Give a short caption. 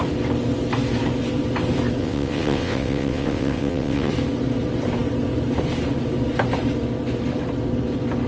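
Ground pork sizzling in a skillet while a spatula breaks it up, with irregular clicks and scrapes of the spatula against the pan. A steady low hum runs underneath.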